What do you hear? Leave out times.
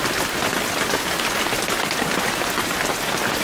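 Rain falling on water: a steady hiss of rain with many separate sharp drop ticks scattered through it.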